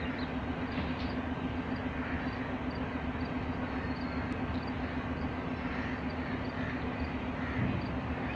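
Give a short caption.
Steady drone of a diesel locomotive's engine running as the train backs slowly toward the platform, with birds chirping over it.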